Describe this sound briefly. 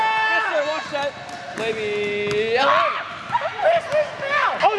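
A basketball bouncing and banging on a hardwood gym floor and hoop, mixed with boys yelling and cheering in the gym.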